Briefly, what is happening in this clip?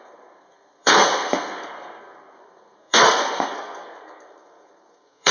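Colt AR-15 heavy-barrel rifle fired shot by shot.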